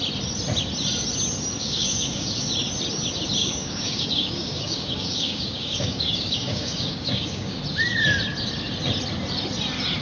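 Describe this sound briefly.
Small birds chirping and singing continuously over a steady low background hum of outdoor noise.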